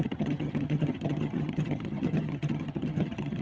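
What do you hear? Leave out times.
Steady rain pattering on forest leaves and ground: a dense, even hiss full of small crackling drop impacts.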